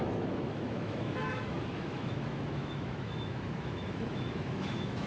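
Steady road traffic noise from a busy street, with a short vehicle horn toot about a second in.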